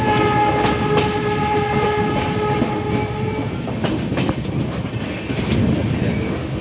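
Passenger train running at speed, heard from an open coach window: wheels rumbling and clacking over rail joints. A steady single-pitch train horn sounds for about three and a half seconds, starting about half a second in.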